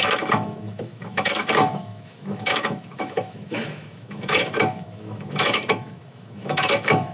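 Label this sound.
ratchet wrench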